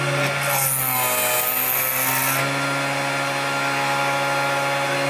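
Spindle motor of a 3018 Pro desktop CNC running with a steady whine while its 1 mm drill bit bores into a copper-clad circuit board. From about a second in, a noisy cutting sound lasts a little under two seconds, and the motor's pitch dips under the load and then recovers. After that the steady whine continues alone.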